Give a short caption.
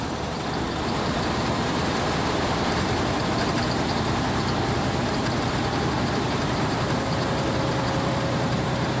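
Semi truck cruising at steady highway speed, heard from inside the cab: a constant engine drone with road and wind noise and faint whines that drift slowly in pitch.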